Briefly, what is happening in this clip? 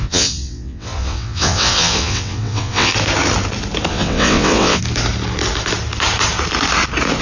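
Plastic bubble wrap and packing tape crinkling and rustling as hands press on and turn over a bubble-wrapped parcel.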